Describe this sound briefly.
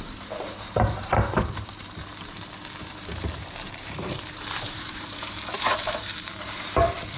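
Egg-filled tortilla wrap frying in a pan, a steady sizzle with occasional spatula taps and scrapes.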